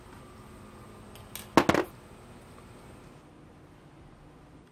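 A quick cluster of two or three sharp clicks about two seconds in, with another right at the end: small hard plastic parts being handled, knocking together or against a wooden tabletop, over a faint steady hum.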